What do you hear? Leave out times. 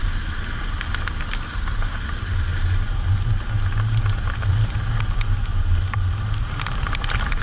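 Outrigger boat's engine running steadily under rain.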